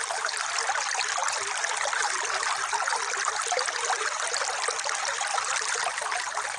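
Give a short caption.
Shallow stream trickling and babbling over pebbles: a steady water sound dotted with many small splashes.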